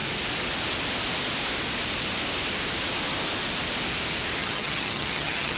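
Loud, steady rush of airflow over a camera mounted on an airplane's wing in flight: an even hiss with no distinct engine tone.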